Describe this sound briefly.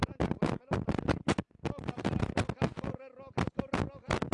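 Fast, loud sports commentary that the transcript did not catch, broken into many sharp clicky syllables.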